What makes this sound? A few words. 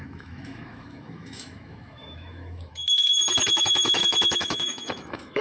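hand bell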